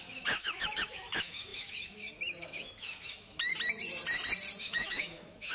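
Caged pet parrots calling: rapid runs of sharp, high-pitched chirps and squawks in clusters. A lull comes around two seconds in, and a denser burst of calls follows at about three and a half seconds.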